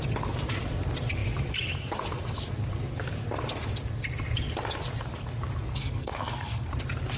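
Tennis rally: a ball struck back and forth by rackets, sharp pops about every second or so, with bounces on the hard court, over a steady low crowd hum.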